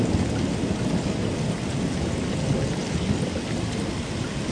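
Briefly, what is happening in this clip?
Long, low rumble of rolling thunder slowly dying away, with rain falling.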